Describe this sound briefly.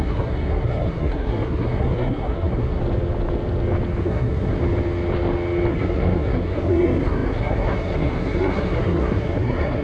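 Small boat's outboard motor running at a steady cruise, one constant drone that does not change in pitch, with wind buffeting the microphone.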